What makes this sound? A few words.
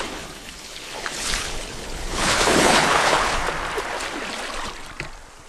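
ocean waves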